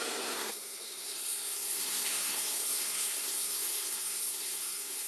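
Abrasive cut-off saw (chop saw) running at speed. About half a second in, its disc bites into a metal motorcycle exhaust pipe, and a steady harsh grinding hiss of abrasive cutting through metal takes over.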